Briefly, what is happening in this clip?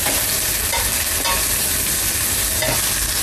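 Masala frying in ghee in a stainless steel kadai, sizzling as raw chicken pieces are added, with the steel spatula clicking and scraping against the pan.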